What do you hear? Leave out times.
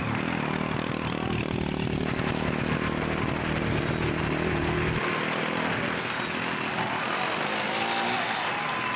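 Formula Student race car's engine running as the car corners around a skid pad.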